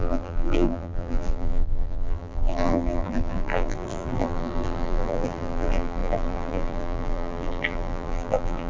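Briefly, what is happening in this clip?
Wind noise on the microphone of a handlebar-mounted camera on a moving e-bike, a loud steady low rumble, with scattered knocks and rattles from the bike over the road.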